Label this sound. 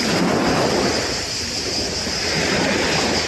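sea waves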